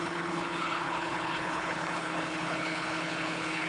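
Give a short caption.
Electric straight grinder running steadily with a rotary burr cutting into marble: a constant motor whine over a gritty grinding hiss.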